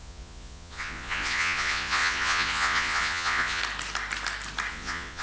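Audience applauding: clapping starts about half a second in, swells, then thins out and stops near the end.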